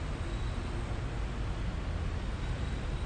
Av. El Poblado, Medellín, El Poblado, Medellín, Antioquia, Colombia - Frente a la bomba de gasolina
En este paisaje se escucha el tráfico denso de la avenida el Poblado
Valle de Aburrá, Antioquia, Colombia, September 2022